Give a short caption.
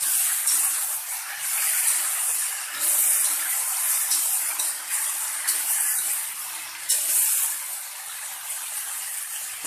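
Cauliflower and yam pieces sizzling in hot oil in a wok as they are stirred and turned with a metal spatula, a steady hiss that swells and eases with each toss. Occasional clicks of the spatula on the pan.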